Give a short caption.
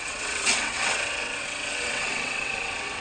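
A woodturning tool cutting a V groove into spinning mesquite on a wood lathe.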